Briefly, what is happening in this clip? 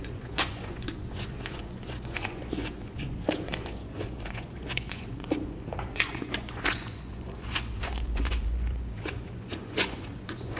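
Close-miked chewing of a full mouthful of food with the lips closed.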